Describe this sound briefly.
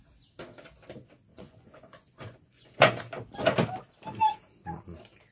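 Plastic cabinet panels of a Sharp washing machine being pried loose and lifted, giving irregular knocks, clacks and scraping rattles.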